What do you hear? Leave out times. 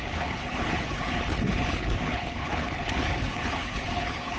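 Steady rush of wind and tyre-on-road noise from a moving road bicycle, picked up by a bike-mounted action camera, with a faint steady whine.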